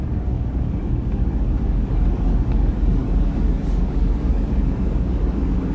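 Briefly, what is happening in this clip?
Cruise boat's engine running with a steady deep drone and hum.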